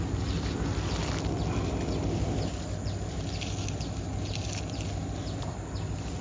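Light rustling and small clicks as a mesh fish bag and its drawstring clip are handled, over steady background noise.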